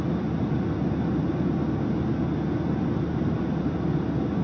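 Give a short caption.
Steady drone of a Cessna 172 Skyhawk's engine and propeller heard inside the cabin while on approach, even and unbroken with no separate knocks or bumps.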